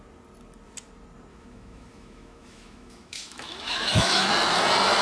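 Heat gun switched on about three seconds in, its fan spinning up with a rising whine into a loud, steady rush of air. Before that it is quiet, with one small click about half a second in.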